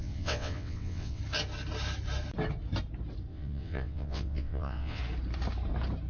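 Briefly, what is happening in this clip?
Hands handling fresh radish greens and green onions in a metal bowl: irregular rustling of leaves with scattered clicks and taps against the bowl, over a low steady hum.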